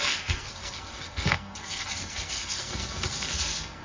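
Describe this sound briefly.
Wet paintbrush being brushed across paper to wet it for a watercolour wash, a soft scratchy rubbing that comes in strokes.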